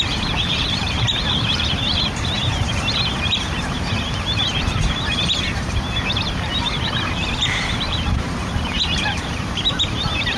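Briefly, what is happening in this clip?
A dense chorus of wetland waterbirds calling: many short, sharp calls overlapping without a break, over a low rumble.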